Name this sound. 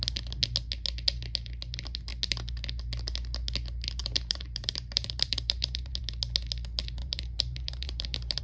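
nail tapping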